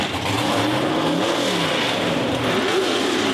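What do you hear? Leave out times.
Drag race car's engine revving through a burnout.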